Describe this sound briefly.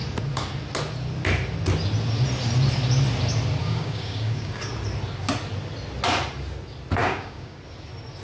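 Butcher's knife cutting and scraping along lamb ribs and shoulder bone on a cutting board: a run of small clicks and knocks.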